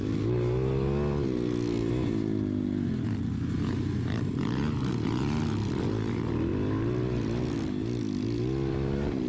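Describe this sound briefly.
SSR pit bike's small four-stroke single-cylinder engine ridden hard on a dirt track, revving up and down with the throttle and gear changes so the pitch keeps rising and falling.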